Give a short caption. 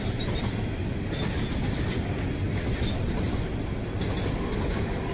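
Freight train of loaded container wagons rolling past close by: a steady rumble with the wheels clacking rhythmically over the rail joints.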